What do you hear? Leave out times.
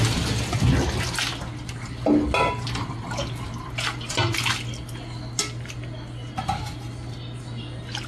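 Tap water running and splashing in a stainless steel sink as blanched seaweed is rinsed by hand in a plastic colander set in a metal bowl, with the water swelling louder a few times and scattered small clicks and knocks.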